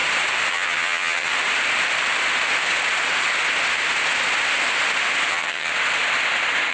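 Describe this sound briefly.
Heavy tropical rain pouring on corrugated metal roofs: a steady, dense hiss.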